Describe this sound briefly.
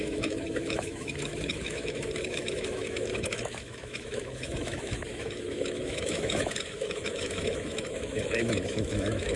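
Electric scooter being ridden: its motor gives a low whine whose pitch rises and falls with speed, over tyre and rattle noise as it crosses gravel and pavement.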